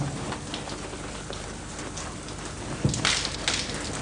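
Shower spray running steadily, water splashing on a body and a tiled floor, with a brief splash or movement about three seconds in.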